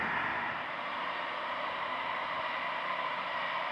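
Jet airliner's turbofan engines heard as it climbs away after takeoff: a steady, even rush of engine noise with a faint whine.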